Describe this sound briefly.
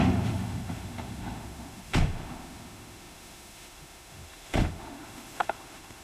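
Pickup truck doors being shut.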